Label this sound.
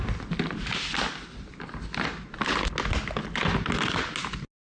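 plastic bag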